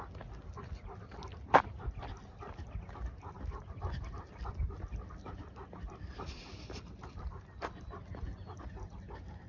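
Footsteps on a dry dirt road, walking at an uneven pace, with a sharp click about one and a half seconds in.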